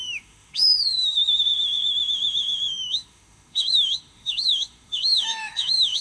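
Loud whistling by a pigeon flyer signalling his circling flock. The first long, wavering whistle ends with a falling slide just after the start, and a second one runs to about three seconds in. After a short pause comes a quick run of short rising-and-falling whistle calls.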